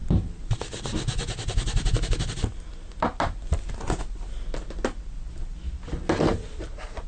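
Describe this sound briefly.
Rubber stamps being cleaned and handled at a craft desk.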